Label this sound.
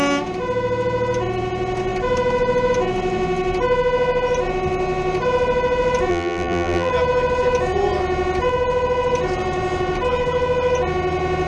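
siren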